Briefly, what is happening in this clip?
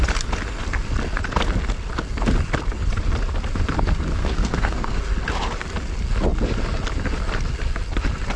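Wind buffeting the action camera's microphone as a mountain bike rolls fast downhill, with a steady low rumble and many quick clicks and knocks from the tyres and bike rattling over bumps.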